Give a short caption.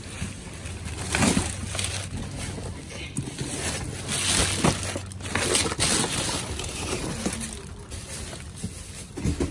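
Plastic bags, foil gift wrap and cardboard boxes crinkling and rustling as gloved hands rummage through them, in irregular bursts with a couple of sharper knocks.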